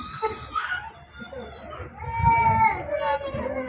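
A baby crying: two long high-pitched wails of about a second each, one right at the start and another about two seconds in.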